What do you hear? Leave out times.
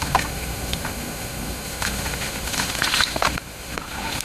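Shallow seawater sloshing and trickling as people wade and reach into it by hand.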